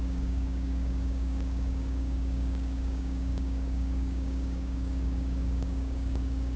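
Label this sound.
electrical hum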